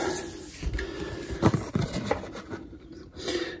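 Trading cards handled on a countertop: soft rubbing and sliding, with a few light taps near the middle.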